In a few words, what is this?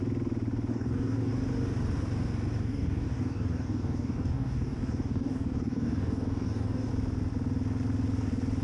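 motorcycle engine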